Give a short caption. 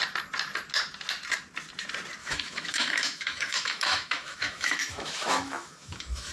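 Scattered light knocks and clanks of metal being handled.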